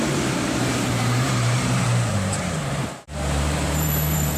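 A supercar engine revs and its pitch falls away over about three seconds. After an abrupt cut, a Ferrari 458 Italia's V8 runs steadily at low revs.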